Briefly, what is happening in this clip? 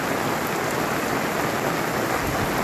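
Heavy rain pouring steadily onto foliage, palm fronds and a wet paved road: a dense, even hiss.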